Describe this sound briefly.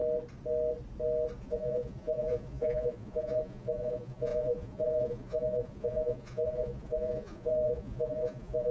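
Telephone reorder (fast busy) tone on the line.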